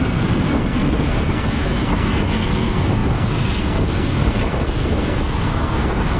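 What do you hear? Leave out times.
Riding noise of a motorcycle at speed: steady wind rush on the microphone over the engine and road noise.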